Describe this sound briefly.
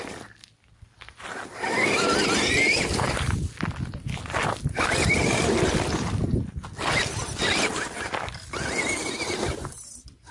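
Radio-controlled FTX Kanyon crawler truck driving over loose stones. Its electric motor and gears whine, rising and falling in pitch with the throttle, over the crunch of tyres on gravel. The sound comes in stretches, with brief stops.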